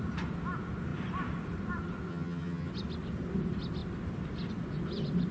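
Birds calling: a quick run of short, arched notes in the first two seconds, then scattered short, high chirps, over a steady low rumble.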